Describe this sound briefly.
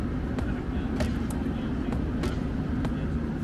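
Steady engine and airflow noise inside the cabin of an Embraer E190-E2 jet airliner in cruise, a low drone with a constant hum.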